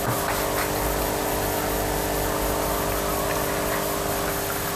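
A steady mechanical hum of several constant tones over a low rumble, easing a little near the end, with a faint knock just after it begins.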